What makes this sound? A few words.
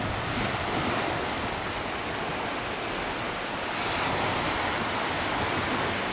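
ocean waves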